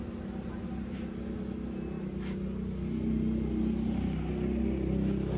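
A motor vehicle engine running steadily, slowly growing louder.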